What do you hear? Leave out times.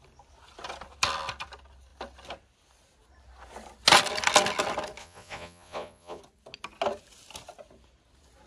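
Wood breaking and splintering.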